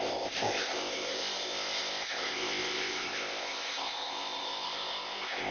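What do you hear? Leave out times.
Chainsaw running and cutting through brush and branches.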